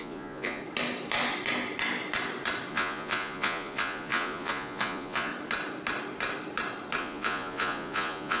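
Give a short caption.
Hammer tapping a screwdriver held against a cylinder liner of a Perkins tractor engine block, driving it down between liner and block to loosen the stuck liner.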